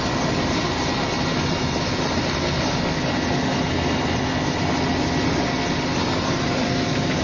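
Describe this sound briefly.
Heavy twin-turbine transport helicopter heard from inside its cockpit, hovering and manoeuvring low with an external sling load. Steady turbine and main-rotor noise, a constant deep hum with a thin high turbine whine over it, unchanging throughout.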